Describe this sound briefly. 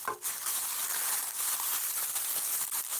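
Packaging crinkling and rustling as toy skate ramp pieces are handled.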